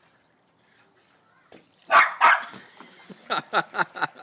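Dog barking: two loud barks about two seconds in, then a quick run of about six short, sharp barks near the end.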